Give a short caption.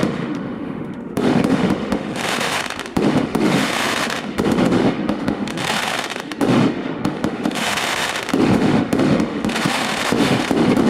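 'Black Magic' firework firing shot after shot in quick succession, launches and bursts packed close together.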